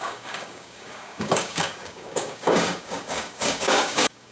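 A large corrugated cardboard box being cut open, heard as several short scraping cuts in the cardboard that come closer together and grow louder toward the end, then stop suddenly.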